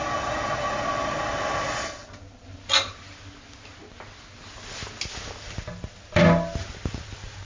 30 seconds of a toilet flushing and filling it's tank
bathroom, flush, household, toilet